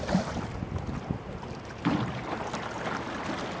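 Water swishing and lapping along the hull of a rowing scull under way, with small knocks from the oars and wind on the microphone.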